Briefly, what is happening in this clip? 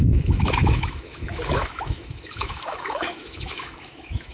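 Water splashing and sloshing in irregular bursts, with two longer spells of splashing.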